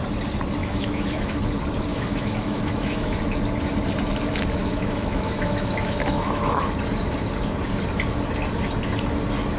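Diesel locomotives at the head of an approaching CP coal train, heard from a distance: a steady low drone under a constant rushing haze. One short, sharper sound comes about six and a half seconds in.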